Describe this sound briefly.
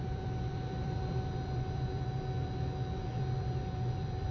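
Refrigeration vacuum pump running with a steady low drone while evacuating a mini-split line set.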